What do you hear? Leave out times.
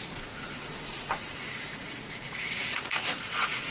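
A sheet of paper being folded and creased by hand on a cutting mat: irregular rustling and crinkling, with short sharp crackles as folds are pressed flat.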